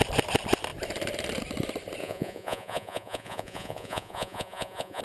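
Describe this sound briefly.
Airsoft gun in rapid fire.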